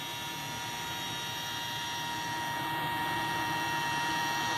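80-horsepower electric motor spinning at high speed, above 8,000 rpm, on a dynamometer test bench: a steady whine made of several pure tones over a rushing noise, growing gradually louder as it runs up toward 10,000 rpm.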